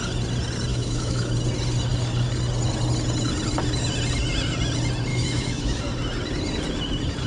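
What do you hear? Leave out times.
Calm lake ambience with faint, distant birdsong over a steady low hum and a few light clicks.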